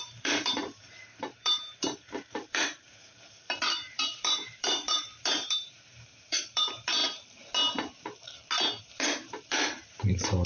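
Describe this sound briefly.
Perforated metal spatula scraping and clinking against a steel pan as an onion, tomato and spice masala is stirred, in quick irregular strokes.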